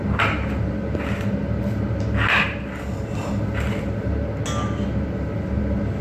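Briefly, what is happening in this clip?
Pots and utensils clinking and knocking as a toddler handles them: about six light strikes spread out.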